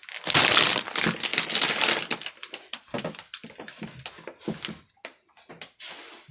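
Clear plastic bags of LEGO pieces crinkling as they are handled and piled up. The rustle is loudest about half a second in, then thins to scattered light crinkles.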